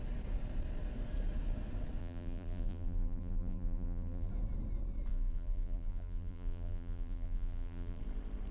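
A loud, deep rumbling drone, heaviest in the bass, from the sound piece. A few steady tones come in over it near the end.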